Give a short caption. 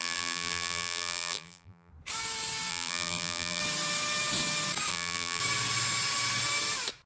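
A few light knocks and clicks.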